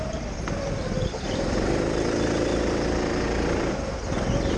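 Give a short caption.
Go-kart driving laps, its motor sound rising in pitch as it speeds up along each straight and dropping back for the turns, several times over, over a steady rumble and rattle of the kart.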